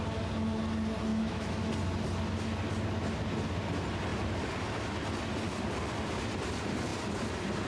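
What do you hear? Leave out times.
CSX freight train's diesel locomotives approaching and passing close.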